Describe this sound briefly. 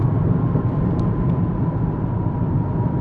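Lockheed U-2's jet engine running on the runway, heard from a car following close behind: a steady low rumble with a faint whine that slowly drops in pitch.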